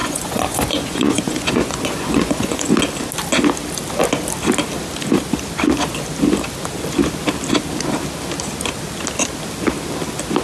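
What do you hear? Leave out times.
Wet mouth sounds from the tongue and lips.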